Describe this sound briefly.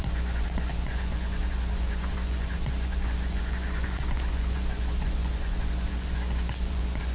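Apple Pencil drawing on an iPad Pro's paper-texture screen protector: short, scratchy pencil-like strokes in bursts, with light taps of the plastic tip on the screen, over a steady low hum.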